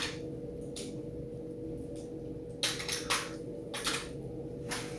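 A hand spray bottle spritzing water several times, each pump a short hiss, over a faint steady hum.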